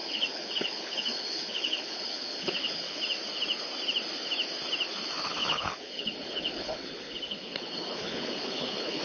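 Insects calling: an even pulsed chirping, about three chirps a second, over a steady high buzz. The chirping pauses for a couple of seconds after about five and a half seconds in, then returns. A few light taps sound on top.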